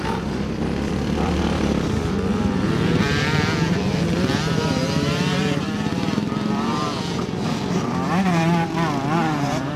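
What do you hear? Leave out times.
Several classic motocross bikes revving hard, their engine notes rising and falling and overlapping as they ride through the mud.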